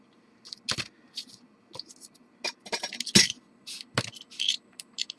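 Irregular light taps and clicks with brief rustling: a rubber stamp being inked on an embossing pad and pressed onto watercolor paper.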